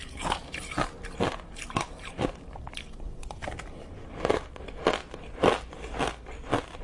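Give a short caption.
Someone chewing and crunching a mouthful of shaved ice topped with passion fruit pulp.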